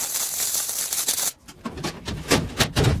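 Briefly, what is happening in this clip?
Portable band saw running and cutting through steel angle iron.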